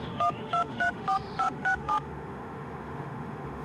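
Touch-tone telephone keypad dialing: seven quick two-tone button beeps, about three a second, starting about half a second in and stopping a little after two seconds.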